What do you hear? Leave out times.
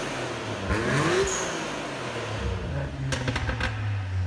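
Supercar engines revved while parked, one after another.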